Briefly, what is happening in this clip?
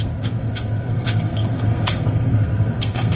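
Close-miked wet mouth sounds, irregular lip smacks and sucking clicks, as meat is nibbled and sucked off a small rabbit bone.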